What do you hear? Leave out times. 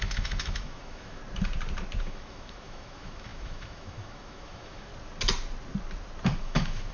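Computer keyboard being typed in a few short bursts of keystrokes.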